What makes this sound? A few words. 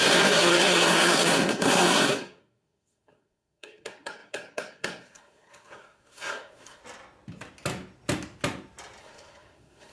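cordless drill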